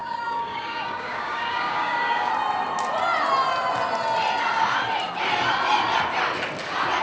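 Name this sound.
crowd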